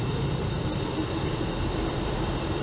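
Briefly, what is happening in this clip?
City transit bus heard from inside while riding: steady engine and road noise, the engine pitch rising and falling as the bus speeds up and slows, over a steady high-pitched whine.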